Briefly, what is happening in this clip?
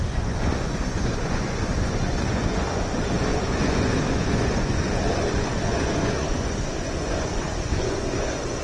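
Twin jet engines of a Boeing 777 airliner landing: a steady low rumble with a faint engine whine.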